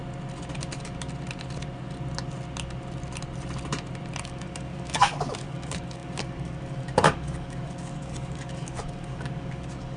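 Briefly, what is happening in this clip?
Craft tools working paper and a papier-mâché model by hand: scattered clicks, taps and scrapes of scissors and metal and wooden tools against paper and foil, over a faint steady electrical hum.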